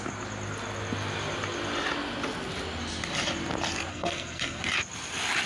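Mashed potato being scraped and tipped out of a plastic bowl into a mixing bowl of grated coconut and batter: soft scraping and small knocks, then three sharp knocks a little over three and a half seconds in, the first the loudest.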